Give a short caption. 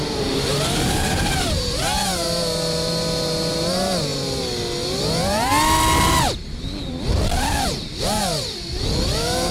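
FPV quadcopter's Butterflight 2207 brushless motors and propellers whining, the pitch swooping up and down with throttle in quick swells.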